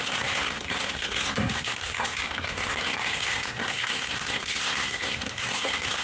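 Frozen fried rice pouring out of a plastic bag into a ceramic bowl: loose frozen grains rattle and patter into the bowl while the plastic bag crinkles as it is shaken, a dense crackle of small clicks.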